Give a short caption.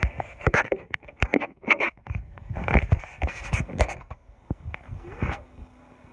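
Muffled, indistinct voices mixed with loud knocks, rubbing and clicks from a phone being handled close to its microphone.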